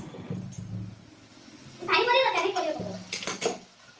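Metal spatula clinking and scraping against a metal kadai as food is stirred, with a quick run of sharp clinks near the end.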